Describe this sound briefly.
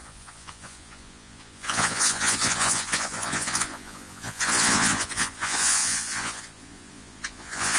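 Thin wrapping sheet crinkling and crackling as a football is turned and pressed on it, with hands brushing the ball's surface. It comes in four bouts with short pauses.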